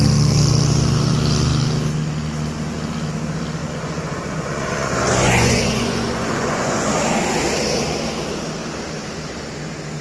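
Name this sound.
car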